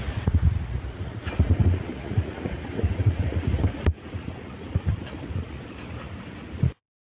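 Flash-flood torrent from a cloudburst rushing down a street, a loud steady rush with wind buffeting the phone microphone and a few sharp knocks; it cuts off suddenly about six and a half seconds in.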